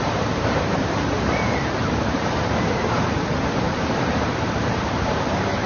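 Fountain water falling and splashing in a steady, unbroken rush.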